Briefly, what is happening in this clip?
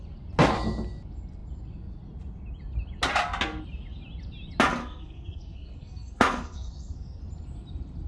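Small tin toy buckets clinking and knocking as they are handled and set down.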